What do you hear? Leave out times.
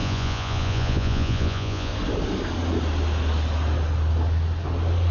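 Self-service car wash high-pressure wand spraying water onto the car.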